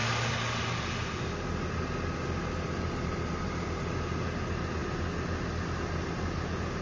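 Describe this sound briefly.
Gleaner combine harvester running in a wheat field with a steady low engine hum, its machine noise swelling and falling away as it drives past.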